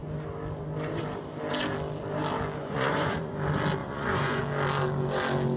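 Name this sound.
powerboat engine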